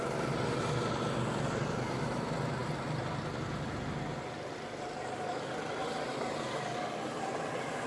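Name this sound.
go-kart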